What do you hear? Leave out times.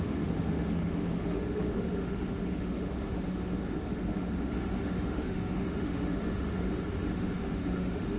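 Boeing 737-800's CFM56-7B turbofan engines running at idle thrust during taxi, heard inside the cabin as a steady hum with a few engine tones.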